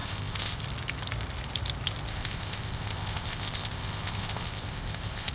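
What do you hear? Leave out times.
Fish sizzling in a pan over a wood fire: a steady crackling hiss full of small pops.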